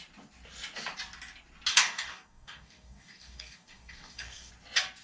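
Irregular handling noises from work on a bicycle's rear wheel fittings in a repair stand: short scrapes and clicks of tools and metal parts, the loudest about one and a half seconds in.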